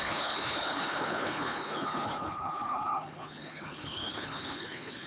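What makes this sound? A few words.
RC car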